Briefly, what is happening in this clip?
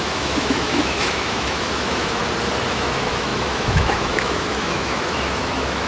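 Honeybees buzzing steadily around an open hive.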